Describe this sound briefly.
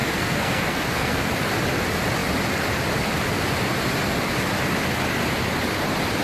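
Låtefoss waterfall's whitewater pouring over and between boulders: a loud, steady rushing of water.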